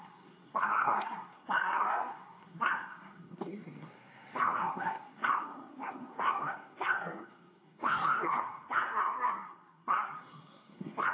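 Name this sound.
dog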